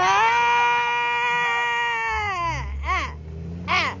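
A long, high celebratory shout held at one pitch for about two and a half seconds, then two short whoops. From a little past halfway, the low steady rumble of the school bus's engine comes in underneath as the bus pulls away.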